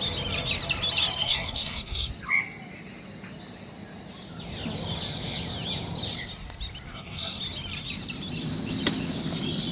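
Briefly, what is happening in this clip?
Garden ambience with many small birds chirping in quick, irregular calls and a steady high insect trill.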